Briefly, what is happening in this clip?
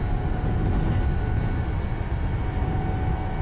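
E531-series electric train heard from inside its motor car while running: a steady low rumble of wheels on rail, with a motor whine of several tones slowly rising in pitch and a few scattered clicks from the track.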